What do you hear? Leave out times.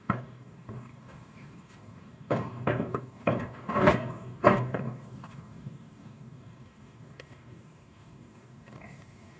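A steel trailer wheel being handled on the hub's bare studs.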